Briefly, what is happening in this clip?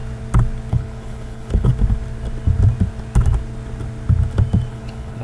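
Scattered computer keyboard keystrokes, sharp irregular clicks, over a steady electrical hum and heavy low thumping on the microphone.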